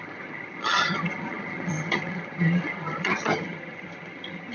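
A few sharp clicks in a quiet room: a brief soft rustle about a second in, one click a little after that, then two quick clicks close together.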